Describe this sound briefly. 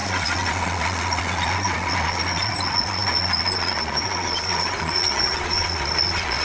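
Komatsu D50P crawler bulldozer's diesel engine running steadily while working.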